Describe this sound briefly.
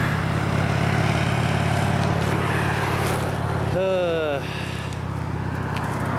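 Road traffic: cars going by on a highway, with a steady low hum under the tyre noise.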